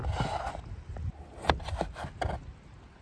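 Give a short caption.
A large kitchen knife cutting peeled raw potatoes into wedges on a wooden tray. Each cut ends in a sharp knock of the blade on the wood, about eight in all at uneven intervals, with soft scraping of the potatoes being handled in between.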